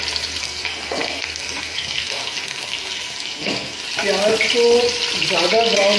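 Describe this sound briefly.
Chopped onion frying in hot oil in a stainless steel pot: a steady sizzle throughout.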